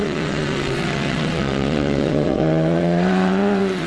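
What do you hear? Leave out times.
Sportbike engine running hard.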